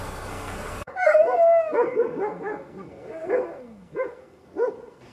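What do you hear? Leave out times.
Dogs at an animal shelter barking and yelping.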